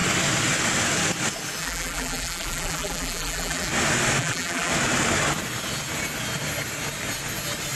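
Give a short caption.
Electric motor and gearbox of a soap-and-paint mixer running, turning its paddle in a plastic drum. Workshop metal-grinding noise rises in several brief surges over it.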